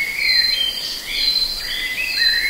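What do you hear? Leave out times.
Outdoor nature ambience.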